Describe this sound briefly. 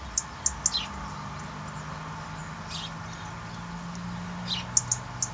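European robin and Spanish sparrow calling.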